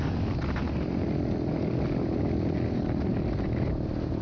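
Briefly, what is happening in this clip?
Dirt bike engine running under way.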